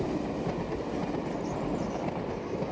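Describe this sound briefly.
Steam locomotive 5910 working a train of passenger carriages: loud steam exhaust and hiss as it passes close by.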